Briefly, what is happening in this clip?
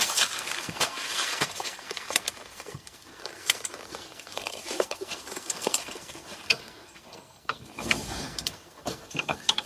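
Harness and trace-chain hardware clinking and rattling as a hitched draft-horse team shifts about at a sled.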